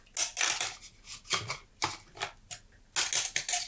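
Irregular metallic clicks and scrapes in short clusters as a hand tool turns the jacking screws of a clamp-type puller. The screws are slowly forcing an office chair's old pneumatic lift cylinder out of the seat mechanism's mounting hole.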